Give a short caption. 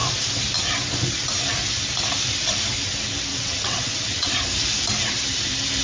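Boiled cauliflower sizzling in hot mustard oil with fried spice masala in a pan, stirred throughout, the utensil clicking and knocking against the pan at irregular moments.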